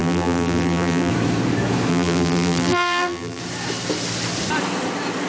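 Fishing boat's engine running steadily, with one short horn blast a little over two and a half seconds in.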